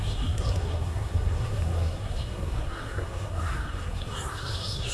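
Bird calls over a steady low hum: three short calls about halfway through, then a fast run of repeated chirps starting near the end.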